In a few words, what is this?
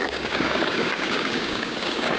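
snow shovel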